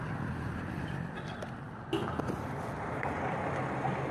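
Steady rumble of a motor vehicle running nearby, a little louder from about two seconds in, with a single knock there.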